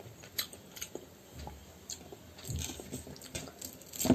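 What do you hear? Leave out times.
Close-up chewing and biting of fried puris with potato curry: irregular small crunches and clicks.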